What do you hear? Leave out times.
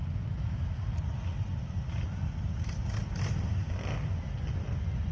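A large group of Harley-Davidson motorcycles running together.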